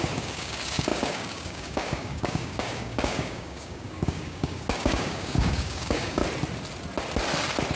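Aerial fireworks going off: a dense, irregular run of bangs and crackling.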